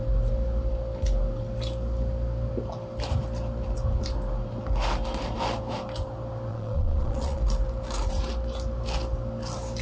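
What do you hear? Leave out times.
Close-up eating sounds of people chewing and biting pizza: irregular small smacks and clicks, over a steady hum.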